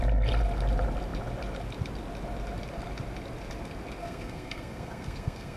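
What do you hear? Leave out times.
Underwater sound heard through a camera housing.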